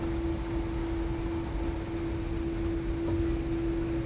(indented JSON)
{
  "title": "Mine Nástup Tušimice - Spořice, Czech Republic - Brown Coal KU 300 S Excavator at the location.",
  "date": "2012-08-23 11:24:00",
  "description": "Sound environment in the brown coal mine Nástup near Tušimice Power Plant. The mine uses for stripping operations KU 800, SRs 1500 Series TC2 and SChRs excavators. The stripped soil is transported by long haul 1800 mm wide conveyor belt to dumping machines of the same series. Coal in the open cast mine is extracted by KU 300 S and KU 800 N Series TC1 excavators.",
  "latitude": "50.41",
  "longitude": "13.35",
  "altitude": "293",
  "timezone": "Europe/Prague"
}